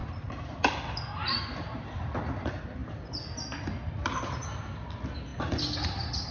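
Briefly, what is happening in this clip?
Pickleball paddles striking a plastic ball during a rally.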